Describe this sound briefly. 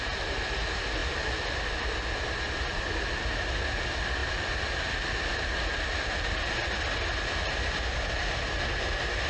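Antonov An-225 Mriya's six turbofan engines running as the aircraft rolls past on the runway.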